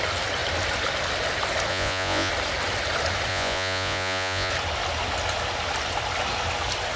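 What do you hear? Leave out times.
Steady splashing of a row of small bubbler fountain jets spouting up through shallow pool water.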